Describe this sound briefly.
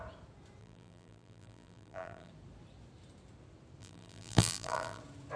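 A dog barking now and then, about five short barks.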